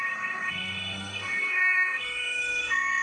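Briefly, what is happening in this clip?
Two-tone sirens of several German police vehicles in a convoy sound together, each alternating between a high and a low note, out of step with one another.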